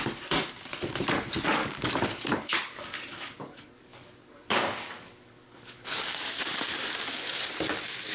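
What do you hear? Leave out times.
Bubble wrap crinkling and rustling in irregular bursts as hands unwrap and handle small cardboard trading-card boxes.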